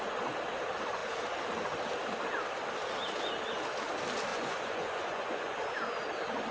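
Steady outdoor background noise, an even hiss, with a few faint, short high chirps scattered through it.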